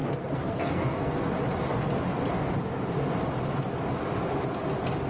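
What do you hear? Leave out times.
R32 subway car running at speed, with a steady rumble of wheels on rail and motor noise and a few faint clicks along the track.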